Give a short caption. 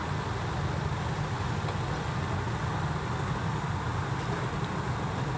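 Steady low rumble of street background noise, even throughout with no distinct knocks or voices.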